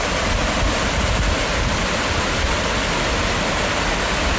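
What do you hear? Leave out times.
Water from a tiered rock waterfall splashing down the stone steps into a pond, a steady, dense rush.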